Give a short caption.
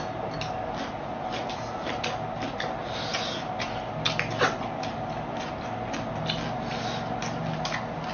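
Close-up eating sounds: two people chewing and biting fried chicken and raw cucumber, with wet mouth noises and many small sharp clicks, over a steady background hum.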